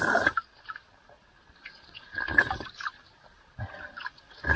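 Hand scooping water from a shallow stream to drink, with splashing three times about two seconds apart over the stream's faint steady trickle.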